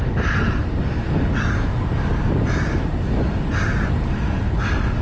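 Wind rushing over a camera microphone on a road bike at speed: a steady low rumble, with a short rasping sound repeating about once a second.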